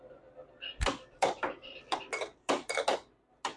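Air hockey strikers hitting the puck and the puck knocking against the table's rails, a quick irregular run of sharp plastic clacks, some close together, starting about half a second in.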